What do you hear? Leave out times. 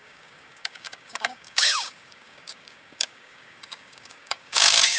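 The stock air intake of a Mini Cooper S R56 being taken apart by hand with a screwdriver: irregular clicks, knocks and clatters of intake parts and the tool.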